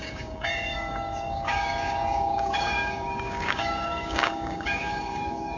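Shrine bells ringing: notes of different pitch struck one after another, about one a second, each ringing on under the next.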